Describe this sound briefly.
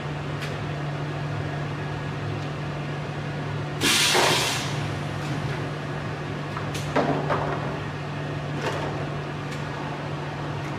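High-frequency plastic sealing machine humming steadily.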